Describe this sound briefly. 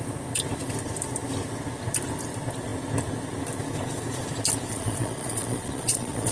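A person chewing food with the mouth closed.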